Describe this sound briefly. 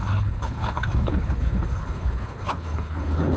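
Scattered sharp metallic clicks and clinks of a long-handled wrench and socket working the bolts of a red four-piston brake caliper, being torqued to 98 ft-lb.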